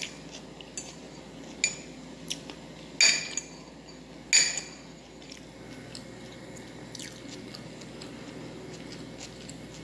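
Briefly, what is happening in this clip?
Metal cutlery clinking against a glass bowl.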